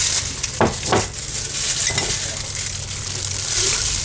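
A plastic-gloved hand rummaging through raw chicken pieces in a metal bowl, with a crackly rustle throughout. Two sharp knocks come close together about a second in.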